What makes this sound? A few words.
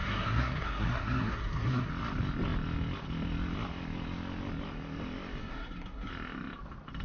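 motorcycle engine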